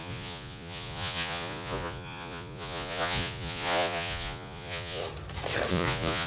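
Pages of a scrapbooking paper pad being turned by hand, with paper rustling and a plastic sleeve crinkling in irregular bursts, the loudest about six seconds in.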